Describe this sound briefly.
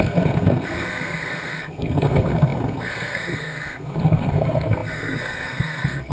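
Scuba diver breathing through a regulator underwater.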